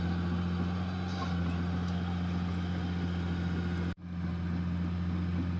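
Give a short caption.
Heavy-equipment diesel engine running at a steady, unchanging low drone.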